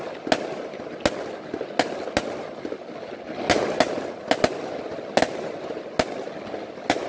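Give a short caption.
Aerial fireworks display.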